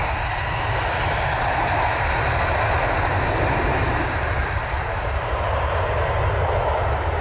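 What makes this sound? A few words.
jet airliner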